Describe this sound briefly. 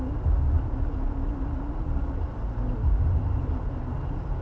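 Car engine and road noise: a steady low rumble with a faint wavering hum, as the car moves slowly in heavy traffic.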